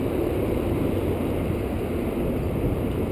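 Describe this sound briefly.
Wind rushing over the microphone of a moving bicycle, a steady low rumble that swells and eases, with the tyres rolling on pavement beneath it.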